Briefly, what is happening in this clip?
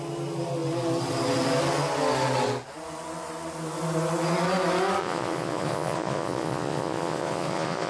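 Quadcopter drone propellers buzzing steadily, the pitch wavering slightly.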